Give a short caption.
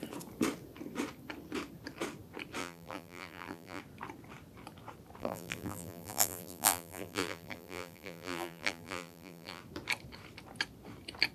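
Crisp crunching of a Loacker Gran Cream Nouazette bar, a chocolate-coated hazelnut cream wafer, being bitten and chewed close to the microphone. A rapid crackle of small crunches runs throughout, with a few louder bites standing out.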